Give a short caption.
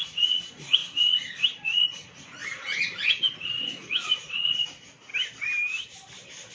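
Many parrots chattering and chirping together in a dense, high-pitched din.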